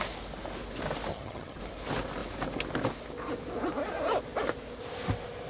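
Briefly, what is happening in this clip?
A person handling gear and clothing in a cramped van interior.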